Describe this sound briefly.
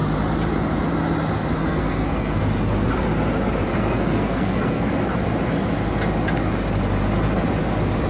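Diesel engine of a JCB 3DX backhoe loader running steadily while the backhoe arm digs.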